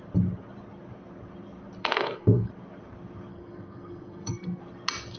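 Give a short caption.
Metal clinking and knocking as the clutch plate of a car AC compressor is handled and refitted.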